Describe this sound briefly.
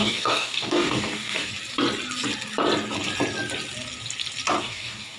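Chopped chilies, shallots and lemongrass sizzling in hot oil in a steel wok, with a spatula scraping and knocking against the pan at irregular intervals as they are stirred. The aromatics are being fried until crisp and golden.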